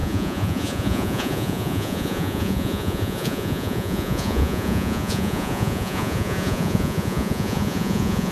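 LPG gas burner under a domed chapati griddle, burning with a steady low roar, with a few faint clicks on top.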